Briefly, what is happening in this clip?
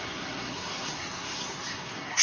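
Long-tailed macaques screaming during a scuffle.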